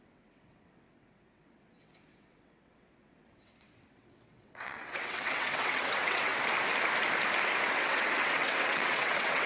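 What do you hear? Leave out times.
A church congregation applauding: a low, quiet stretch with faint clicks.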